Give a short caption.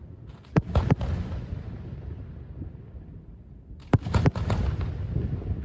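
Fireworks going off in the night sky.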